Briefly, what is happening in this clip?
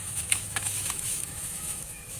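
Wet sandy mud squelching and crackling as hands squeeze and knead it in a tub of muddy water, with water dripping and splashing and many small irregular clicks and pops. A steady high hiss runs underneath.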